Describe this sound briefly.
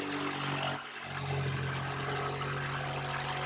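Electric jigsaw starting up abruptly and plunge-cutting into a 3/8-inch (9.5 mm) plywood panel.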